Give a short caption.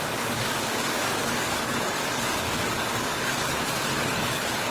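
Heavy rain falling steadily on a corrugated metal roof and broad leaves, an even hiss that holds at a constant level.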